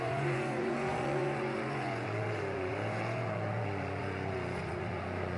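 Mud truck's engine running hard at high revs under heavy load as it pushes through a mud hole, its pitch held fairly steady with slight wavering.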